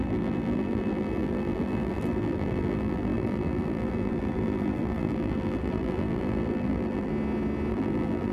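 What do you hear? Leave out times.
Airbus A320 jet engine and airflow heard inside the passenger cabin during the climb after take-off: a loud, steady drone with a rushing hiss and steady humming tones.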